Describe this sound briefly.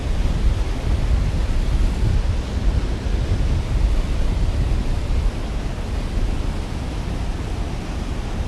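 Steady rush of turbulent, foaming water churning below a concrete spillway, with wind rumbling on the microphone.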